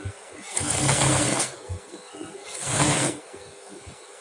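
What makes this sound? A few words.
sewing machine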